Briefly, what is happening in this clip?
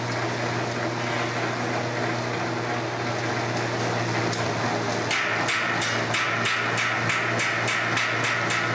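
Chudekar CS 5 single-shaft waste shredder running with a steady motor hum.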